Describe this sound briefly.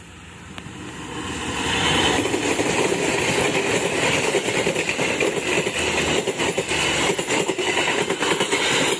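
Diesel-hauled passenger train running through without stopping, loud as it passes, its wheels clicking over the rail joints. As it draws away, a train horn sounds three long, steady blasts.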